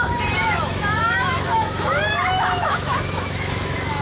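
High, sweeping voices shouting and screaming, typical of riders on a spinning amusement tower ride, over a steady low hum.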